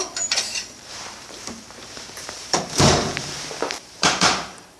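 Knocks and clatter of a glass baking dish of roasted cabbage being handled and set down on a glass cooktop. The loudest knock comes about three seconds in, with two more just after four seconds.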